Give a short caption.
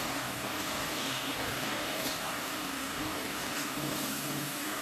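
Steady mechanical drone of tyre-shop machinery.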